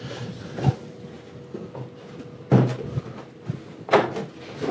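Plastic retaining clips of a TV's back cover snapping loose as the cover is pried up by hand: a few sharp plastic pops, spaced a second or two apart.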